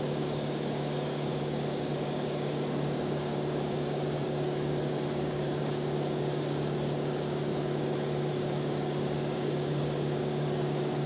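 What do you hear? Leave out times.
Steady cabin drone of a Mooney 201's four-cylinder Lycoming engine and propeller in level cruise at about 55% power, heard from inside the cockpit over a rush of air noise.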